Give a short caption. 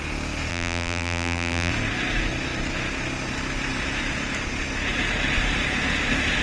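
Quad bike engine running steadily as it is ridden, its pitch shifting with the throttle.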